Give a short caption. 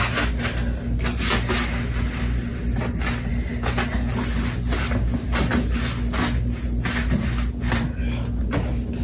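Foam tubes being pushed and slid over metal frame poles: a string of short scraping squeaks and knocks.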